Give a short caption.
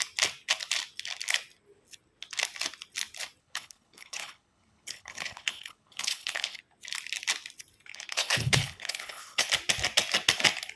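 Sticky crackling and tearing sounds from a homemade slime mixture being worked by hand, in two long bouts of fast wet clicks with a short pause between them.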